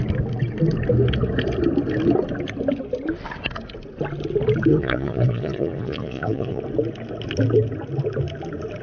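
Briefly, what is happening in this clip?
Underwater water noise heard through a submerged camera: a muffled, uneven rushing and gurgling of water and bubbles, with many scattered sharp clicks.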